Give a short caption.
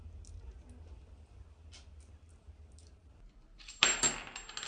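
Small metal water-cooling fittings clinking as they are handled and set down on a table.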